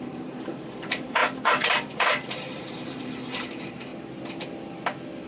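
A quick run of about five loud, sharp metal clacks a little over half a second in, then a single click about four and a half seconds in, as the steel parts of a plug aerator's wheel and handle are handled.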